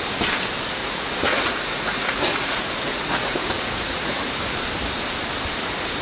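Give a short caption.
Steady rain on a tent, with scattered clinks of cookware and chopsticks and a few short louder noises.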